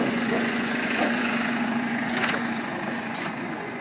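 A motor running steadily with a low hum that fades near the end, against outdoor background noise, with two short hisses in the second half.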